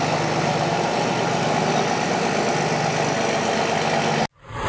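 Tow vehicle's engine running steadily at a low, even level as it pulls the F-16 out of the hangar. Near the end it cuts off abruptly, and a loud rushing sound swells in.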